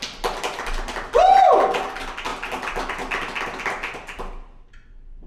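A small group clapping for about five seconds, with a single rising voice whoop about a second in, the loudest moment.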